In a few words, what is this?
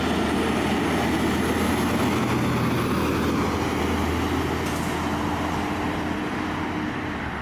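fire truck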